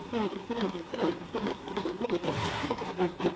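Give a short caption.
CNC lathe set up as a makeshift mill, running a cut into a sawn steel workpiece: a steady machine whir with a high whine.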